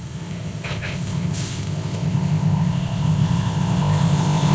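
A motor vehicle's engine running as it approaches, growing steadily louder and loudest near the end.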